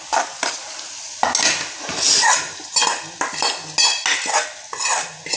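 A steel spoon scraping and clinking against a small steel tempering pan as hot oil tempering is tipped into cooked toor dal, with a sizzle as the oil hits the dal. The scrapes come irregularly, several times a second at times.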